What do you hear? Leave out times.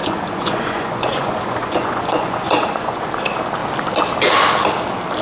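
Small knife slicing shallots on a wooden board: irregular sharp taps of the blade on the wood.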